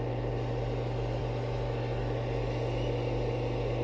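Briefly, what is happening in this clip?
Small wood lathe running steadily at constant speed, its motor humming as it spins a pen blank on a mandrel during finishing.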